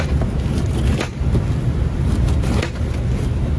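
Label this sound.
knife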